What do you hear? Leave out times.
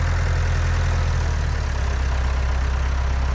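Tractor engine running as it backs up.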